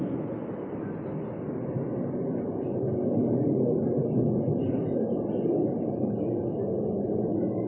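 Steady outdoor background rumble with faint small-bird chirps in the middle and a short, rapid chirping trill at the very end.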